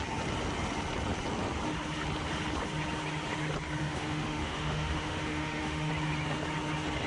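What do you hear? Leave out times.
1968 Evinrude 18 hp two-cylinder two-stroke outboard running steadily with the boat under way, on a run after its gearcase rebuild.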